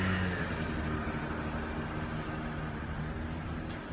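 An engine running with a steady low hum, loud at the start and fading within the first half-second to a fainter, rougher rumble.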